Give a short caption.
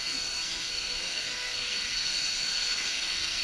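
Corded stick vacuum cleaner running steadily on carpet: a constant rush of air with a steady high-pitched motor whine.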